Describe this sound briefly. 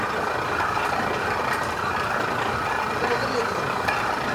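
Geared clay-processing machine running steadily.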